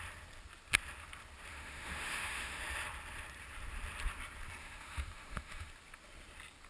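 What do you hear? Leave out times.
Snow hissing and swishing under a snowboard riding through powder, louder in a few stretches as the rider turns, with wind on the microphone and scattered clicks and knocks.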